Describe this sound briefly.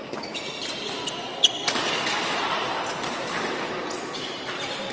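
Badminton play in a large hall: a few sharp racket-on-shuttlecock hits.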